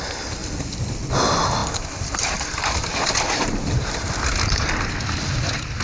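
Mountain bike running fast down a dirt singletrack: wind buffeting the action camera's microphone as a constant low rumble, with tyres on dirt and the bike rattling and clicking over bumps.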